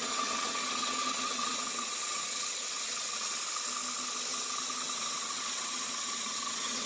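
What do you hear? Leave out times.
Giddings & Lewis PT1800 CNC horizontal boring mill cutting a metal block with a spindle-mounted tool.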